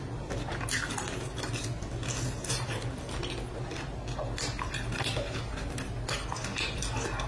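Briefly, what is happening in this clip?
Close-up eating sounds: bites and chewing of a fried sweet pastry, with many short, sharp crackling clicks scattered throughout, over a steady low hum.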